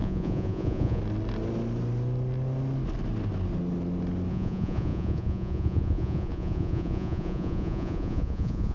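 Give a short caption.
2001 Toyota Tacoma's engine and exhaust heard from inside the cab under acceleration.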